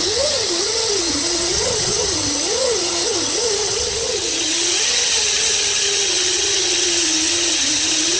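Die grinder spinning a Scotch-Brite Roll-Lock bristle disc against paint-covered huck bolt heads on the truck cab, stripping off the paint. It makes a loud hiss under a whine that wavers up and down as the disc is pressed on and eased off. Just before the end it is shut off and winds down quickly.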